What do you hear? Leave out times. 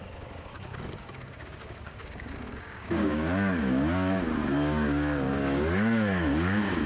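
Enduro dirt bike engine running at low revs on a rocky trail.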